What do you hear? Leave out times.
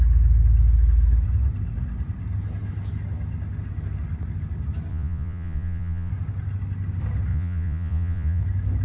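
A vehicle or machine engine running nearby with a steady low rumble.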